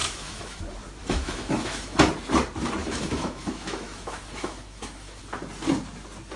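Clothes and plastic bin bags rustling as a man rummages through them and pulls on a garment, with a few scattered sharp clicks and knocks.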